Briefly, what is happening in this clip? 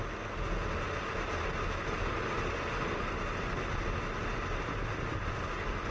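Triumph Speed Triple's inline three-cylinder engine pulling while riding, under a loud steady rush of wind and road noise.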